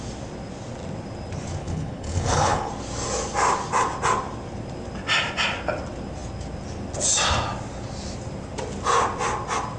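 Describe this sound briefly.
A man breathing hard under the strain of handstand pushups.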